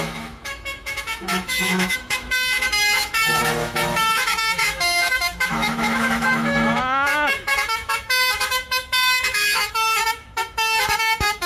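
Truck air horns of passing HOWO dump trucks blaring in a quick run of changing notes, some notes sliding up in pitch as they sound, with short breaks near the end.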